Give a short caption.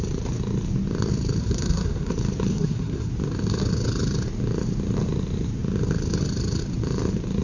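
Tabby cat purring softly and steadily.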